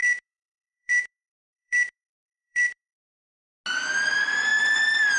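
Four short, identical film-leader countdown beeps a little under a second apart. Then a police car siren starts suddenly and sounds one long wail, rising slowly in pitch and then falling.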